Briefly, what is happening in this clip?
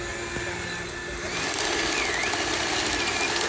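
Radio-controlled model crawler bulldozer running steadily as it tracks and pushes through mud and gravel, a continuous mechanical drone.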